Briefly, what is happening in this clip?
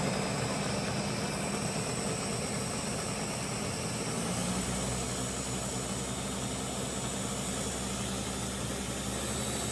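Ninja Auto-iQ 1200-watt countertop blender running at full power, churning a thick mix of soaked cashews, cauliflower and coconut milk.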